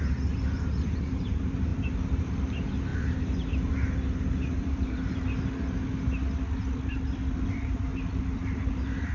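Outdoor background noise: a steady low rumble and a constant hum, with short faint bird chirps every second or so.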